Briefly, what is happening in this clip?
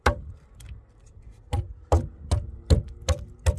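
Small hatchet chopping into a peeled wooden pole.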